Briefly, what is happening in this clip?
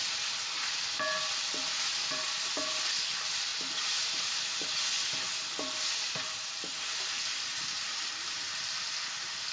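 Red mushrooms sizzling as they fry in a metal wok over a wood fire, stirred with a wooden spatula. The spatula scrapes and knocks against the pan at irregular intervals, and each knock makes the wok ring briefly.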